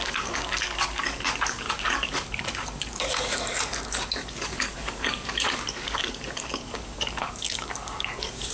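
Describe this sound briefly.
Close-miked eating sounds: wet chewing and sipping of egg soup, with many small mouth clicks and occasional knocks of the spoon and chopsticks on the bowls.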